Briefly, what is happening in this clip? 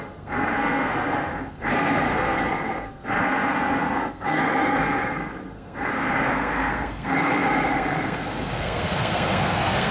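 Heavy, rhythmic human breathing.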